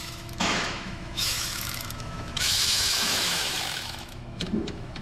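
Cordless electric ratchet running in three bursts, the last the longest, driving in a power steering pump mounting bolt, followed by a few light clicks.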